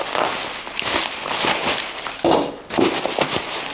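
Bubble wrap rustling and crinkling as it is pulled off a boxed package by hand, with a few sharp cracks.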